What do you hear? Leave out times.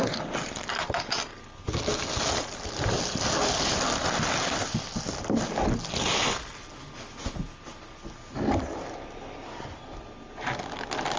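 Packaging being torn open and handled by hand: irregular tearing, crinkling and scraping, with a few sharp knocks.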